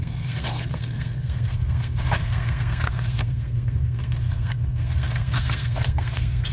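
Paper and card rustling and crinkling in short, irregular bursts as pieces are handled and pressed into a handmade junk journal, over a steady low hum.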